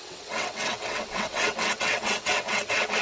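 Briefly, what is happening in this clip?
Hand saw cutting through wood in fast, even back-and-forth strokes.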